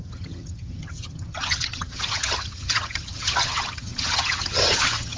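Hands digging in wet mud and straw at the edge of a mud hole: irregular squelching, sloshing and rustling that starts about one and a half seconds in and comes several times a second, over a steady low rumble of wind on the microphone.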